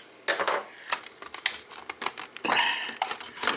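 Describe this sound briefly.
Hard plastic housing parts of a speaker jukebox being handled and pried apart: scattered sharp clicks and knocks, with stretches of scraping and rubbing.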